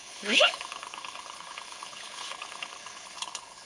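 Electric spinning wheel (Hansen Mini-spinner) switched on: a short rising whine about half a second in as it spins up, then a steady motor hum with fast, even ticking as the flyer turns. The sound fades near the end.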